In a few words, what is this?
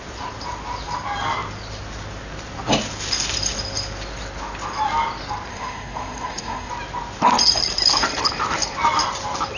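chicken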